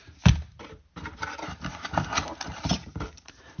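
Sealed foil trading-card packs crinkling and rustling as they are handled and laid down on a table, with small clicks. One sharp thump comes about half a second in.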